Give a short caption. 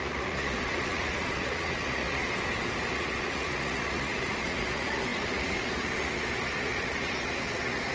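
Pole-mounted electric polisher running steadily, its buffing pad working over an airliner's fuselage skin: a constant machine drone with a steady whine.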